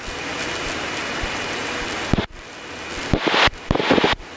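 Steady hiss of a Cessna 150's cockpit intercom and radio audio feed, with a sharp click about two seconds in where the hiss drops away. Near the end come a few short clipped clicks and fragments, and the hiss cuts out again.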